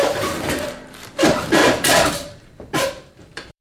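A dishwasher being slid back into its cabinet opening: three spells of scraping and rubbing as it is pushed, the first two about a second long, the last short.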